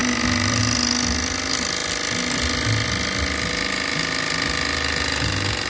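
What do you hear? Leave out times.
Jensen Model 65 toy steam engine running steadily on live steam, its flywheel turning fast with a continuous mechanical chatter.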